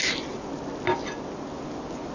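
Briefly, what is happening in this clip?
A spatula and glass mixing bowl knocking and clicking as the last of a batter is scraped out.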